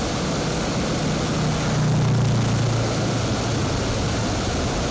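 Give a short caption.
Loud, steady rush of a muddy stream in flood, pouring fast over rocks and small falls.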